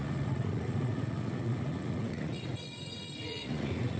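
Street traffic noise: a steady engine rumble, with a vehicle horn sounding for about a second near the three-second mark.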